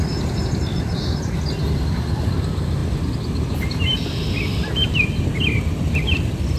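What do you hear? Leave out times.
Outdoor ambience.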